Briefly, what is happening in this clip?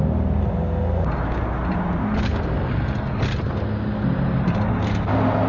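Car engine running at speed with tyre and wind noise, heard from on board the car.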